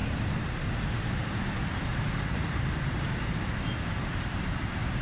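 Steady rushing noise of traffic driving through a flooded street, with a heavy low rumble throughout.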